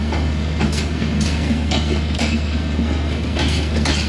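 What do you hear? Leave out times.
Maitree Express passenger coaches rolling slowly past, their wheels clicking over the rail joints over a steady rumble.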